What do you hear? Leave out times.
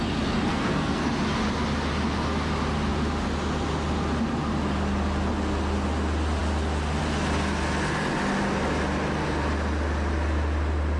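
Standing train's machinery running.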